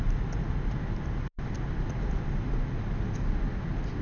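Steady low rumble of room noise with scattered light ticks of a stylus tapping on a tablet screen while writing. The sound cuts out completely for a split second about one and a half seconds in.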